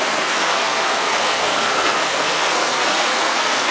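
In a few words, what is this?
stream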